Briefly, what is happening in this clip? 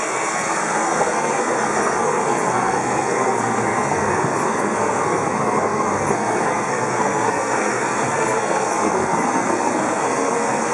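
Heavy downpour.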